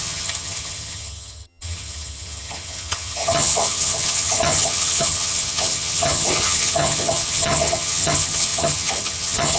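Chopped onion and garlic sizzling in oil in a stainless steel pot, with a short break about one and a half seconds in. From about a third of the way through, a spoon stirs the pot and knocks against its side over and over, each knock ringing briefly.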